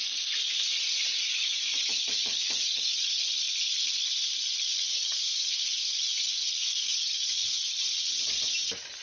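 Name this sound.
frying food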